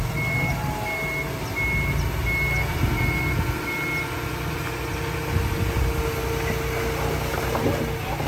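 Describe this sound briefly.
Heavy diesel earthmoving machine backing up.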